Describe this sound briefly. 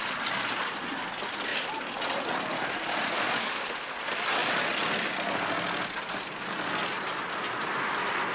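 A car engine running as the car drives off.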